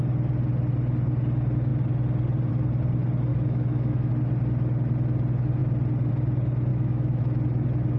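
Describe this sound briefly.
Steady low drone of a ship's diesel engine heard from on deck: a deep, even hum with a few higher overtones.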